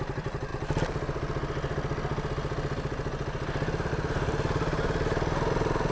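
KTM Duke 200's single-cylinder four-stroke engine running at low revs as the motorcycle rides slowly, a steady rapid pulse that picks up slightly about halfway through. A single sharp knock about half a second in.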